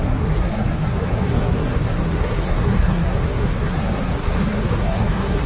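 Road noise inside a moving car's cabin: a steady low rumble of engine and tyres with wind noise over it, and a faint steady whine through the first half.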